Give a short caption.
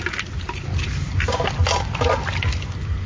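Washed, chopped raw goat meat and bone pieces dropped by hand into a clay pot: a run of soft, wet, irregular patters as the pieces land on one another.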